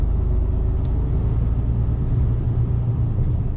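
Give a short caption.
Truck's diesel engine running while driving, a steady low rumble with road noise.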